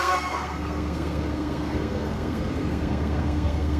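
Steady low hum of a diesel passenger train standing at the platform, with a faint steady tone above it. Voices are heard briefly at the start.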